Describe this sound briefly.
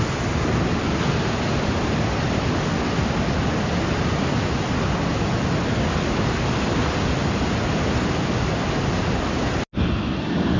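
Whitewater of a river waterfall pitch, a steady loud rush of falling and churning water.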